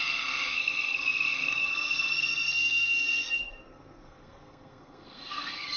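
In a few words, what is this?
lathe cutting tool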